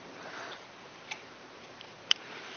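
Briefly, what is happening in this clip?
A dog sniffing at a red rubber Kong toy.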